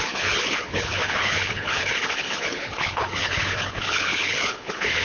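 Cloth rubbing over the face of a new cast-iron brake rotor, wiping off brake cleaner and its anti-rust coating: a steady scrubbing hiss with a few faint knocks as the rotor is handled.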